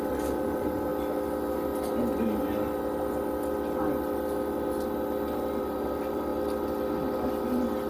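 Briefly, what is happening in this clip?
A machine running in the room: a steady hum of several held tones.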